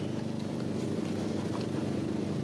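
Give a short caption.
Steady low drone of a running engine or motor, unchanging in pitch and level, with a few faint ticks of dry leaves being handled.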